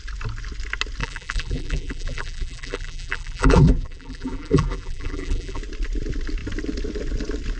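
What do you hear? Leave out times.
Underwater ambience picked up by a submerged camera: a steady crackle of many small clicks over a low rumble.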